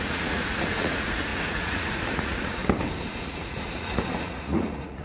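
Large multi-nozzle 'peacock' ground-fountain firework spraying sparks with a steady, loud hissing rush, broken by a few sharp cracks, the sharpest about three seconds in. The hiss thins near the end as the fountain burns down.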